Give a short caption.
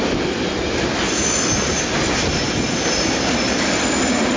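DB Schenker class 6400 diesel locomotive passing close with a container train.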